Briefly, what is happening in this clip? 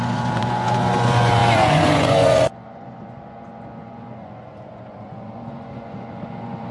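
Mercury outboard on a Hydrostream speedboat.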